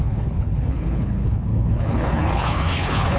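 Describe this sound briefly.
Performance cars running on the track, their engines revving up and down.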